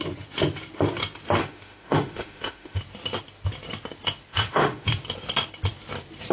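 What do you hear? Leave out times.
Wooden rolling pin rolling out a ball of steamed-bun dough on a countertop.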